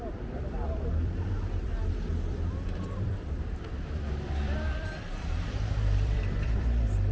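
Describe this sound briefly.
Busy street ambience.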